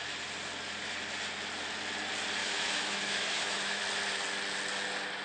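Ford farm tractor's engine running steadily as the tractor drives through tall dry grass, growing louder toward the middle and easing off slightly near the end.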